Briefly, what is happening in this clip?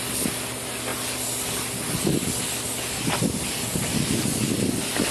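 Compressed-air paint spray gun with a cup hanging beneath spraying reduced Rust-Oleum paint, a steady air hiss, with a faint steady low hum underneath and a few soft thumps.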